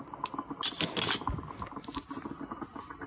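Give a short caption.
Clicks, taps and clatter of kitchen utensils on a plastic chopping board, including a hand-held can opener cutting round a tin of mushrooms, over a steady low hum.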